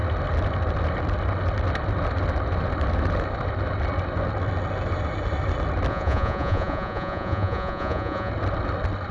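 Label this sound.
wind noise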